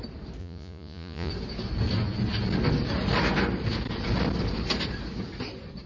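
A timber cargo of logs sliding and tumbling off a vessel's deck into the water: a rumble of rolling, knocking logs with splashing, building about one and a half seconds in and loudest in the middle.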